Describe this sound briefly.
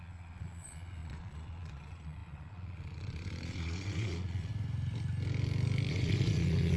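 F3A precision-aerobatics radio-control model airplane flying a pass.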